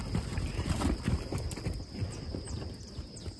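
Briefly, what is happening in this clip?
Young Nelore and Aberdeen-cross bull calves in a corral.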